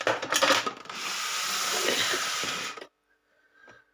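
Household objects being moved about on a kitchen counter: a few quick knocks in the first second, then about two seconds of steady scraping or rubbing that cuts off suddenly.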